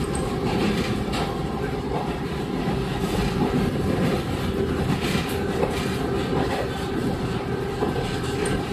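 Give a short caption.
Interior running sound of a KiHa 40 series diesel railcar on the move: a steady diesel engine hum mixed with wheel-on-rail noise, with occasional clicks from the track.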